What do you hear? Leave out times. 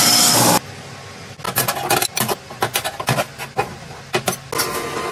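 Red-hot steel quenched in a tall quench tube.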